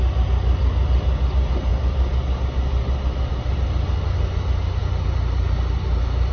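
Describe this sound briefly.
Diesel-hauled container freight train rolling past with a steady low rumble of wheels on rails.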